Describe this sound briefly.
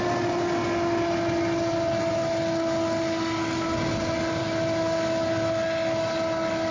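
Loaded freight train of covered hoppers rolling away over the rails, with a steady squeal of several tones from its wheels that slowly drops in pitch.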